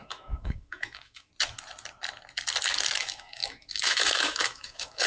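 Foil wrapper of a Panini Absolute football card pack crinkling and tearing as the pack is opened and the cards pulled out, in several bursts with the loudest near the end. Softer card handling comes before it.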